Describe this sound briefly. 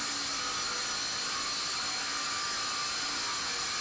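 Small tabletop wet tile saw starting abruptly and running loudly and steadily as its blade cuts through a marble threshold.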